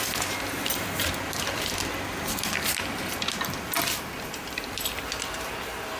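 Handling noises: a run of sharp clicks and light rattles from things being carried and moved about, the loudest about three and a half seconds in.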